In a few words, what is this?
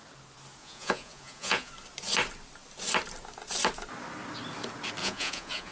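knife chopping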